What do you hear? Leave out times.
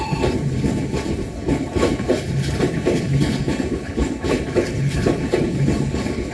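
KRL electric commuter train running past the platform.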